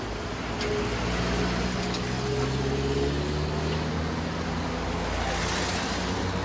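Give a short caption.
City road traffic passing a roadworks site.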